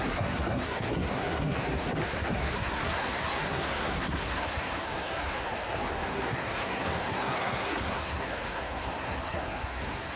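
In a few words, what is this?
ocean waves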